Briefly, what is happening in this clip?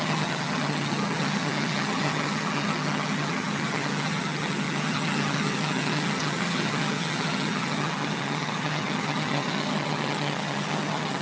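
Trailer-mounted pressure washer's engine running steadily while a rotary surface cleaner sprays high-pressure water onto brick pavers: a constant engine hum under an even hiss of spray.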